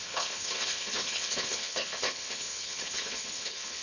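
Diced onion, red chili peppers and garlic sizzling in hot oil in a cast-iron Dutch oven, stirred with a wooden spoon that scrapes the pot irregularly.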